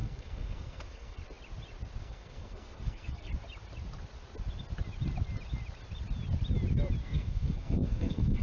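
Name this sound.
wind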